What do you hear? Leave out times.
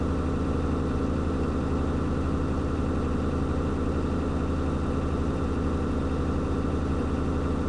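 Fire engine's engine running steadily at a constant speed, heard from inside the cab while its pump feeds the foam hose.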